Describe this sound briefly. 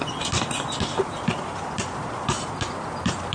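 Basketball dribbled on an outdoor court.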